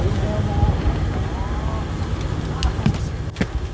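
A sharp hollow knock about three seconds in, with a couple of lighter clicks around it, as bamboo sap tubes are handled on the vendor's motorbike rack. Faint voices and a low rumble sit underneath.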